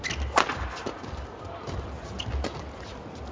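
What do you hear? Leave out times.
Badminton rackets striking the shuttlecock in a fast doubles rally: a string of sharp cracks at uneven intervals.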